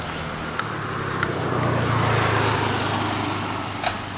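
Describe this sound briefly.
A road vehicle passing close by.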